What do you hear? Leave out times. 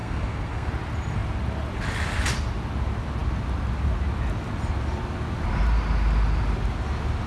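Steady low rumble of idling and passing heavy vehicles.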